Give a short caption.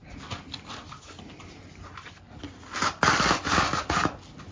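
Nylon battle-belt webbing rubbing and shifting in the hands.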